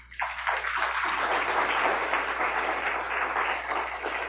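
Audience applauding, swelling up within the first half second and then continuing steadily.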